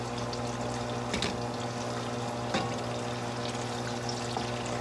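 Bacon frying in a pan, a steady sizzle with a few sharp pops, over a low steady hum.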